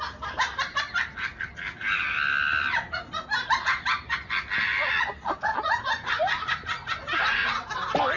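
People laughing and shrieking, over a run of many short, sharp clicks.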